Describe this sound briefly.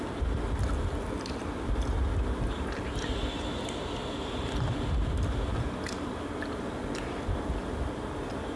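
Close-miked eating of lobster: biting and chewing with the mouth, with scattered small clicks and ticks as the shell and meat are handled by hand.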